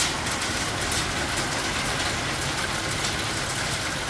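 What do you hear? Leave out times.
Hailstorm: heavy rain and hail pelting down, with many sharp ticks of hailstones striking.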